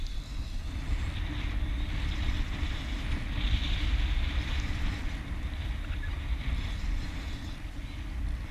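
Wind buffeting the microphone: a steady, gusting low rumble, with a fainter hiss above it.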